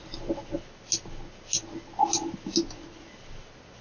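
A few faint, sharp computer mouse clicks, about four, spaced roughly half a second apart.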